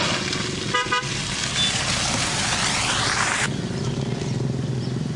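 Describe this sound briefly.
Car engine revving hard as a stuck car's wheels spin in deep mud.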